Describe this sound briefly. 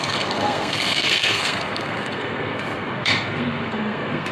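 Metal spatula clinking and scraping against a frying pan and a plate as a burger is lifted out and set down. There are a few sharp clinks.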